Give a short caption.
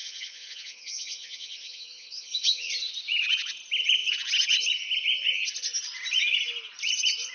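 Several songbirds singing at once, a dense mix of chirps, trills and warbles, with a lower, fainter string of short repeated notes underneath through much of it.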